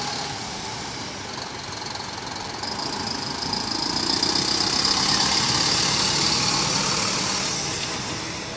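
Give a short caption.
City buses driving out of a bus station exit and passing close by, their engines running over steady street traffic.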